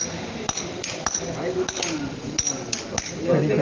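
Hand hammer striking a steel chisel on a stone block: about ten sharp, ringing metal-on-metal strikes, roughly two a second, as the stone is dressed by hand.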